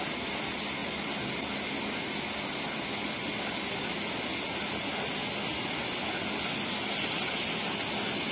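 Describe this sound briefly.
TEM2 diesel shunting locomotive's six-cylinder diesel engine running steadily as it pulls two freight wagons, growing louder as it draws nearer.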